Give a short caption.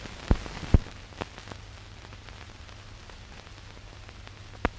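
Surface noise of an old newsreel film soundtrack.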